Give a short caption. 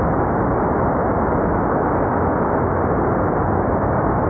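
Steady rushing noise of wind and rough sea beside a seawall, with the wind buffeting the microphone.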